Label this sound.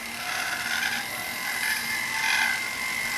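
flex shaft tool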